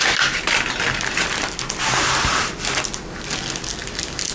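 Clear plastic film on a rolled diamond-painting canvas crinkling and crackling as hands unroll it and press it flat, with scattered quick crackles and a soft rustle about two seconds in.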